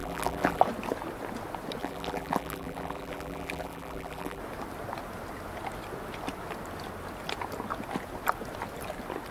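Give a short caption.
Calm sea lapping at the shore: a steady wash of water with many small splashes and clicks scattered through it.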